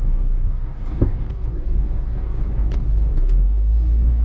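Steady low rumble of road and engine noise inside a car's cabin at highway speed, growing louder about three seconds in. A siren warbles faintly over it, rising and falling about twice a second, and fades out about half a second in.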